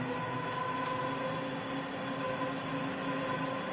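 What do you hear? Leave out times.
Electric meat grinder running steadily under load, a constant motor hum, as beef is pushed down its feed throat with a wooden pusher and ground into mince for sucuk.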